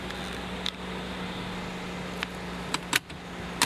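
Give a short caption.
Steady hum inside a car's cabin, with a few sharp clicks and knocks of interior trim being handled.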